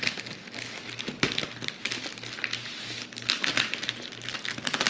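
Packing tape and plastic wrapping on a parcel crinkling and crackling as they are cut open with a small knife, in many quick, irregular crackles.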